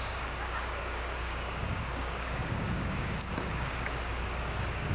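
Steady hiss of outdoor background noise on an old camcorder's soundtrack, under a low electrical hum, with a few soft low rumbles of wind on the microphone.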